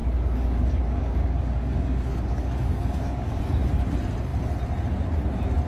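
Steady low rumble of a coach's engine and tyre noise heard from inside the passenger cabin while it cruises along a motorway.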